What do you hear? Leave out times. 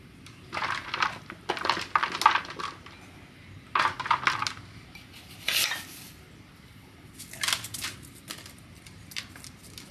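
A metal spoon clinking and scraping against a metal bowl and sprinkling seasoning and salt over fish in a plastic basin, in scattered short strokes. Later, a denser run of rubbing as hands work the marinade into the fish.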